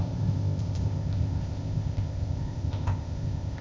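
Steady low room rumble with a few faint light clicks, as of small plastic lab bottles or a pipette being handled.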